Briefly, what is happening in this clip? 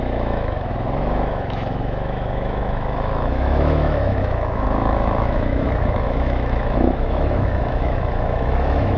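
Dirt bike engine running steadily as it is ridden along a muddy trail.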